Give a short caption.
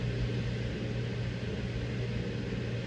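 Steady low hum of a car idling, heard from inside the cabin, over a steady rush of water falling from an irrigation flume outlet.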